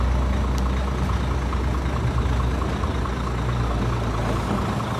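Heavy diesel engine of an IVECO dump truck running steadily at idle, a low continuous drone.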